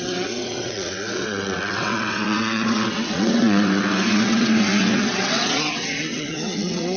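Motocross bike engines revving up and dropping back again and again as riders accelerate and shift on a dirt track.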